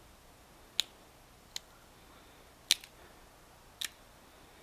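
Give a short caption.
Pressure flaking of an Edwards chert arrowhead: sharp little clicks as flakes snap off the edge under a pointed pressure flaker, about ten of them at irregular intervals.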